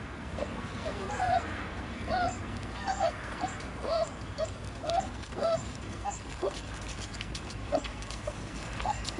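A litter of three-week-old East European Shepherd puppies whimpering and squeaking while they jostle to nurse: many short, high squeaks a few times a second, some rising and some falling in pitch. One sharp click just after the start.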